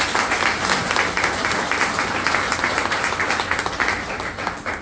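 Audience applauding: many hands clapping together at a steady level, dying away near the end.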